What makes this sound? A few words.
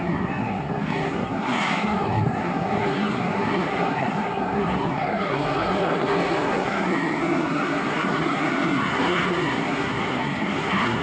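propane torch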